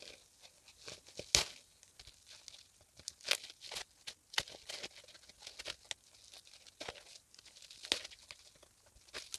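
Seam ripper cutting the stitches of a dress seam: faint, irregular small snaps and tearing ticks as the threads give, with some fabric rustling.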